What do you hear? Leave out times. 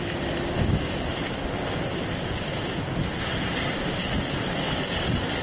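Strong, gusty wind of a snow squall rushing steadily, buffeting the microphone with uneven low thumps.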